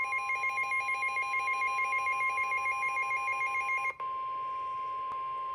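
Midland weather alert radio sounding its alarm for a NOAA Weather Radio severe thunderstorm warning: a rapidly warbling two-note alert over a steady tone for about four seconds. After a brief break, a single steady tone near 1 kHz follows, the broadcast's 1050 Hz warning alarm tone.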